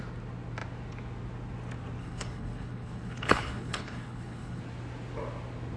Sound effects > Objects / House appliances
cinema door closing opening sound
close, open